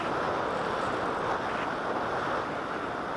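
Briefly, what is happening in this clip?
Electric motor and propeller of an AXN RC foam plane, heard through its onboard camera, running at steady throttle.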